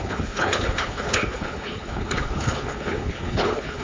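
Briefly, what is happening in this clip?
Chrome faucet fittings being handled and threaded together by hand against a stainless steel sink: irregular metallic clicks and taps over a low background rumble.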